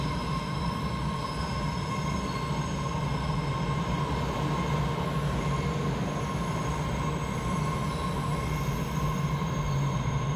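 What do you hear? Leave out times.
MBTA Red Line subway train running slowly alongside an underground platform, with a steady rumble and a high steady squeal from the wheels.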